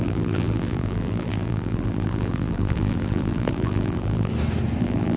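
Steady low engine rumble of road traffic, with an engine note rising near the end as a vehicle accelerates.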